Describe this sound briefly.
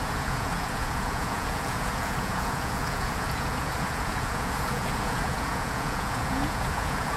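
Creek water running steadily over stones.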